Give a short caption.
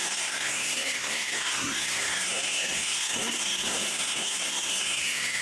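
Radio-controlled monster trucks racing, their electric motors and gears whining high and steady.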